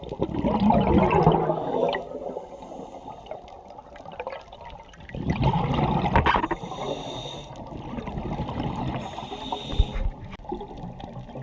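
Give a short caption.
Scuba diver breathing underwater through a regulator.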